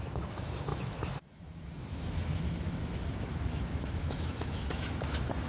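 Runners' footsteps on snow-covered grass: sharp footfalls passing close, a few near the start and then a quicker run of about three a second near the end, over a low steady rumble. The sound cuts out briefly about a second in.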